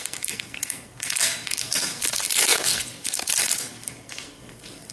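Foil wrapper of a 2021 Topps Chrome card pack crinkling and tearing as it is ripped open by hand, in a run of crackling bursts that stops about four seconds in.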